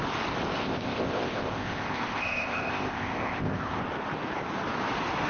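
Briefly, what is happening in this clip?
Airbus A320neo's twin turbofan engines at take-off thrust: steady jet noise through the take-off roll and climb-out.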